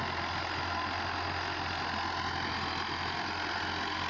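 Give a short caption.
Mahindra Arjun 555 DI tractor's four-cylinder diesel engine running steadily under load while driving a rotavator through the soil.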